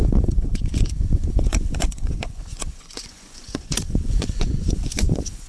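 Gloved hands handling a plastic tackle box and a small plastic container: heavy rustling and low rumbling of clothing at first, then a few sharp plastic clicks of the lids being snapped shut and opened.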